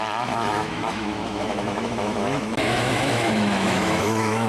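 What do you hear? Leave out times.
Racing sidecar motocross outfits' engines revving hard and dropping back again and again as they accelerate and brake around the dirt track, the pitch rising and falling with each surge.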